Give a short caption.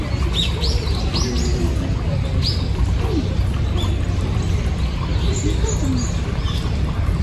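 Small birds chirping: short, high calls in scattered groups of two or three, over a steady low rumble of background noise.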